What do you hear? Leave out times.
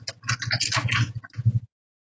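Paper rustling and crinkling as sheets of rice paper and printed paper are picked up and shifted.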